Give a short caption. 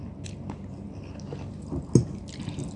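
A person slurping and chewing a mouthful of noodles, with small wet mouth clicks.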